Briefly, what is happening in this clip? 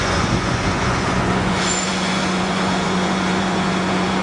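MARC commuter train of bilevel coaches rolling past on the tracks: a steady loud low drone with continuous wheel-on-rail noise.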